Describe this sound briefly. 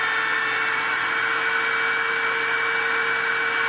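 Tensilkut I tensile-sample milling machine running, its motor-driven cutter head machining an aluminum strip as the sample template is pushed back and forth across it: a steady whine that dips briefly a few times.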